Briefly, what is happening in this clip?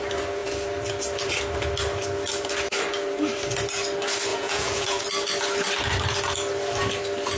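Eating at a table: many small clicks of chopsticks and a spoon against plates, a noodle bowl and a glass, with chewing, over a steady low hum.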